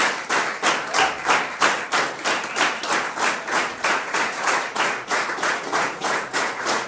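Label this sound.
audience applause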